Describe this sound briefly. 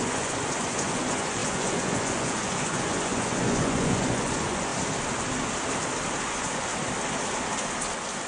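Steady rain falling in a thunderstorm.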